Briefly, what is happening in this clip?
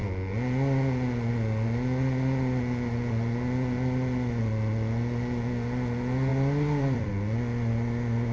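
Two-stroke chainsaw running at high revs while cutting through a tree trunk, its engine pitch dipping and rising as the chain bites into the wood.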